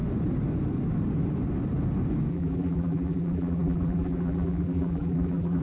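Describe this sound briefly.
Steady cabin noise inside a Boeing 737-800 descending on approach with flaps extended: its CFM56 engines and the rushing air, a low, even rumble.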